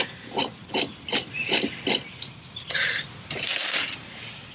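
Light ticks, about two or three a second, as the blade bolt is turned out of an EGO battery mower's blade hub, then a short rustling scrape of gloved hand on metal a little before the end.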